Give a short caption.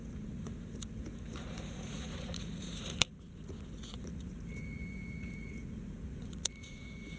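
Small dog gnawing a knotted rawhide chew: soft scattered chewing and crunching.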